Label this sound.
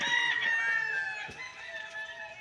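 rooster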